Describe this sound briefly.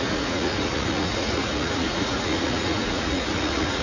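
Steady background noise: an even hiss with a low, constant hum, like a fan or air conditioner in the room, with no speech.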